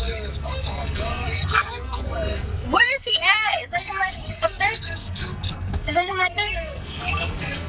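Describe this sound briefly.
Low rumble of a car's engine and road noise heard from inside the cabin, under people's voices calling out.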